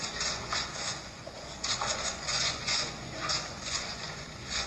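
Press photographers' camera shutters clicking in quick, repeated bursts.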